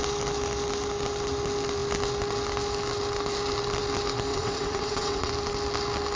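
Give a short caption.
Stick-welding arc of a 3/32-inch 7018 rod at 90 amps, weaved up a vertical fill pass on steel plate: a steady crackle with frequent small pops. A steady hum runs underneath.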